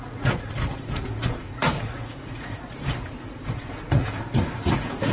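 A wire whisk stirring flour and chopped kimchi in a stainless steel bowl: irregular taps and clinks of the whisk against the metal bowl, one sharper clink about one and a half seconds in and a run of knocks near the end.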